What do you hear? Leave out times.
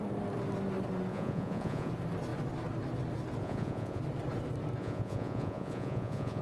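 Rally car engine heard from inside the cabin, running hard, its pitch falling and rising as the driver works the throttle and gears, over steady road and tyre noise.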